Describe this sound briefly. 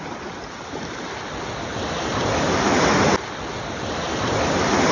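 Sea waves breaking and washing up the shore, swelling and easing in surges.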